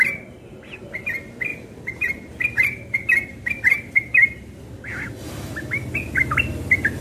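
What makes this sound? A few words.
bulbul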